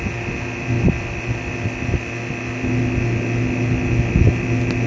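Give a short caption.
Steady mechanical hum with a strong low tone and a few fainter higher tones, broken by a few soft low thumps.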